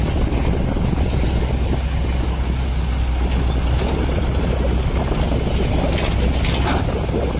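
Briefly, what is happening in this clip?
Diesel engines running with a low, steady drone: a backhoe loader digging, and a Mahindra 585 DI tractor pulling away with a fully loaded trolley.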